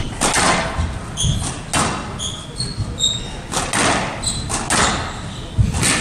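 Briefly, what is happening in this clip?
Squash rally.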